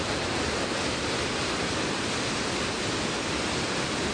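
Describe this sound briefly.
Waterfall in heavy spring snowmelt flow: a loud, steady rush of whitewater that barely changes.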